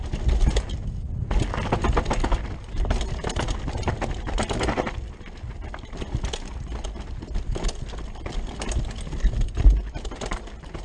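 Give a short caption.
Rockrider 540 ST hardtail mountain bike rattling and clattering at speed down a rough dirt trail, a fast irregular stream of knocks from the tyres and frame over roots and stones, with wind rumbling on the camera microphone.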